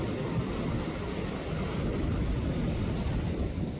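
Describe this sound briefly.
Sea surf washing and breaking close to the microphone.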